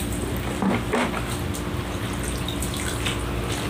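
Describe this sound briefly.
Brine-soaked shredded bamboo shoots being scooped by hand and packed into a plastic jar for fermenting: quiet wet rustling and dripping of brine, with scattered soft clicks and knocks.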